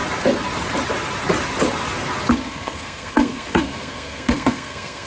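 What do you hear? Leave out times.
A bucket of wet tofu-dregs feed is emptied onto a maggot bed. The feed slides out with a few soft thuds.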